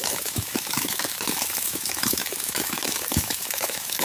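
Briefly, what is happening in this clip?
Heavy rain falling: a dense, irregular patter of drops, some loud and close, over a steady hiss.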